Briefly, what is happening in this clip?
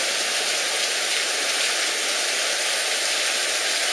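Heavy storm rain pouring down, a steady, even hiss without a break.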